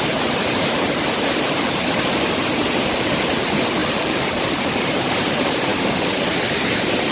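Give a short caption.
Waterfall in heavy flow: a steady, loud rush of pouring water, running high after recent rain.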